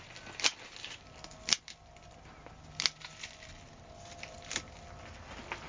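Scissors snipping through kale leaf stalks and stem: about five sharp snips, a second or so apart.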